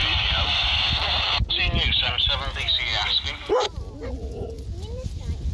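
Handheld VHF FM radio's speaker hissing with open squelch noise, then a distant station's voice coming through thin and band-limited, ended by a short squelch burst about three and a half seconds in.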